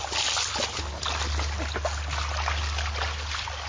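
Wet splashing and slapping from live catfish moving in a plastic crate of water, busiest in the first second and thinning out after, over a steady low rumble.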